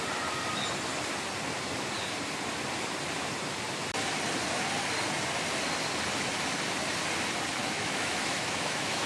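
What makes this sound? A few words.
ambient noise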